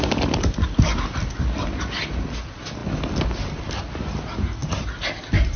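A small puppy playing with a plush toy on carpet: faint scuffling with scattered small clicks and quiet dog sounds.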